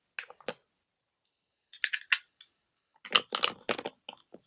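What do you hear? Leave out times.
Small hard objects clinking and clattering on a desk as things are rummaged through and set down.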